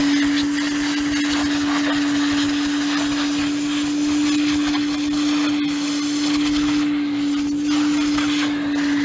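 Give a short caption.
A shop vacuum switches on.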